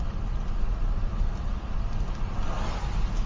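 Steady low rumble of road and engine noise inside a moving car on a rain-wet road, with a hiss swelling near the end.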